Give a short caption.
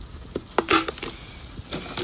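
AA batteries being fitted into the plastic battery compartment of a weather radio: irregular sharp clicks and knocks of batteries against the springs and plastic as the unit is handled.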